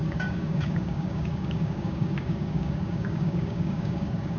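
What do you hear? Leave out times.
Breaded shrimp deep-frying in hot oil in a pan.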